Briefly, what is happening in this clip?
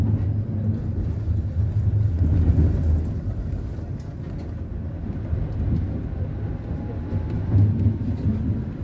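Konstal 105Na tram running, heard from inside the car: a steady low rumble of wheels on the rails, with the faint whine of the gear transmission rising and falling in pitch as speed changes. A few sharp clicks come late on.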